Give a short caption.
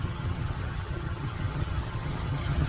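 Wind on the microphone and water noise aboard a moving boat, over a steady low rumble.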